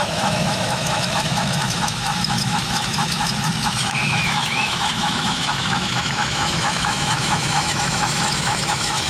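Battery-powered TrackMaster Thomas toy engine running on plastic track: a steady small-motor whir with fast, even clicking from its gears and wheels.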